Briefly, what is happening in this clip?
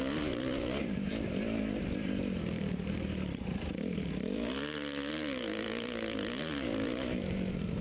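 Motocross bike engine revving up and dropping back over and over as the rider accelerates, shifts and rolls off through the turns, heard from a helmet camera.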